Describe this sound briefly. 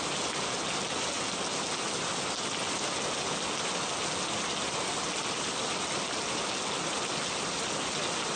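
Steady rain falling on tree leaves, an even hiss.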